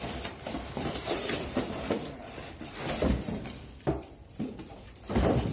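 Cardboard box and packing being handled and a plastic-wrapped fan motor pulled out: rustling and crinkling with irregular knocks and thumps, loudest about three seconds in and again near the end.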